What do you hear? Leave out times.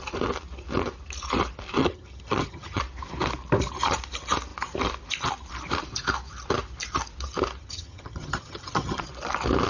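A person biting and chewing hard shaved ice, in an unbroken run of crisp, irregular crunches.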